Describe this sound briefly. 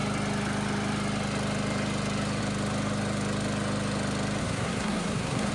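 Murray walk-behind lawn mower's small single-cylinder engine running steadily at one even speed, now started after repair of a mower that would not start when pulled.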